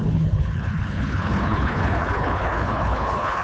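A car engine running loudly and steadily, with a noisy hiss over a low hum, easing off slightly near the end.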